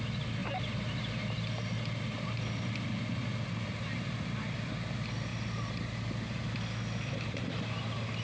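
Steady outdoor background noise with a constant low hum and a few faint knocks.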